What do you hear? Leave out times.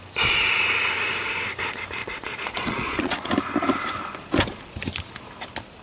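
Test leads and a meter being handled on carpet.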